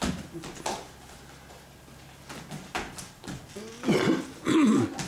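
Two short, gruff vocal sounds in quick succession near the end, each with a bending low pitch, after a few light clicks and taps.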